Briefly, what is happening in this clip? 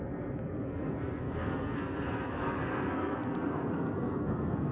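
Jet engine noise of the Red Arrows' formation of BAE Hawk T1 jets flying past, swelling as they approach and staying loud, its higher part dropping in pitch as they pass.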